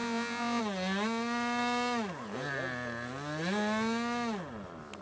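Engine of a large radio-controlled aerobatic model plane running at high revs. Its pitch dips about a second in, drops sharply about halfway and climbs back up, then falls again near the end.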